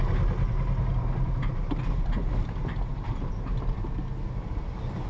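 Vehicle engine and tyres on a dirt road, heard from inside the cabin: a steady low rumble with a few light knocks, easing slightly about halfway through.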